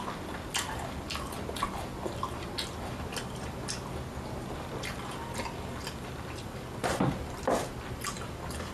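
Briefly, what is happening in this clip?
A person chewing a mouthful of Italian sub sandwich with dill pickle potato chips in it: irregular crunches and mouth clicks throughout.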